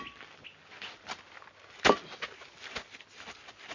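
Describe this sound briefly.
Hollow concrete blocks being set into place.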